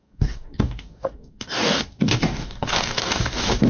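Plastic shrink wrap being torn and crinkled off a sealed trading card box, a dense rustling that starts about one and a half seconds in. A loud thump comes near the end.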